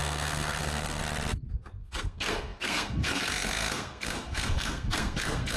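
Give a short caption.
Cordless SDS hammer drill boring through a door frame into the masonry wall for frame fixers, running in several long bursts of rapid hammering with short pauses between them.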